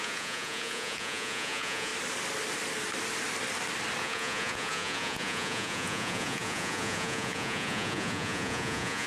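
Steady rain falling, an even hiss with a few scattered close taps.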